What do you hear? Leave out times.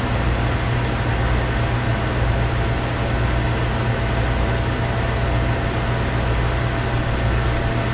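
Fast, even mechanical ticking over a low steady hum.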